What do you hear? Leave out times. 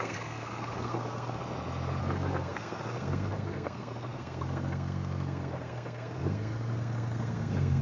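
Truck engines revving under load during a snow recovery, with a lifted pickup straining on a tow line to pull a stuck Chevrolet Blazer out of a snow-filled rut.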